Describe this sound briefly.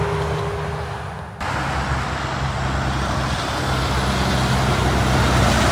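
Kenworth semi-trailer trucks passing on a highway.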